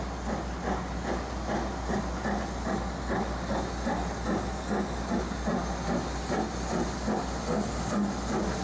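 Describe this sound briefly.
BR Standard Class 4MT 2-6-4 tank locomotive under steam, with rhythmic exhaust chuffs over a steady steam hiss. The beats grow louder as the engine and its coaches draw nearer.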